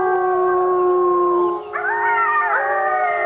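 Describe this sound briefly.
Grey wolves howling in chorus: several long, steady howls at different pitches held together.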